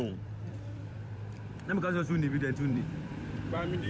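Short bursts of talk at the table over a steady low background hum, with no other distinct sound.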